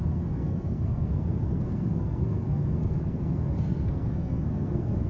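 Steady low rumble inside the cabin of a Boeing 787-9 airliner in flight on approach: engine and airflow noise heard from a window seat, even throughout with no sudden changes.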